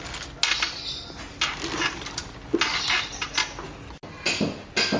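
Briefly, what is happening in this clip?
Irregular metallic clinks and clicks of hand tools working on a motorcycle chain-adjuster bolt.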